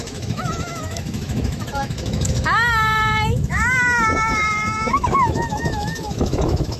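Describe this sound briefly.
Small engine of a motorised outrigger boat (bangka) running steadily as it tows a floating cottage.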